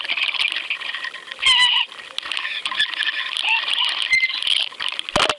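Water churning and splashing against an underwater camera as it is hauled up through the surface, with many small clicks and crackles. A sharp knock near the end as the camera comes out of the water and hits the boat.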